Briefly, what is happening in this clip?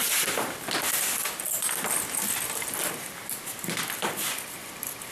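Handfuls of small wooden sticks dropped and scattered onto a wooden tabletop, making a dense, irregular pattering and clicking.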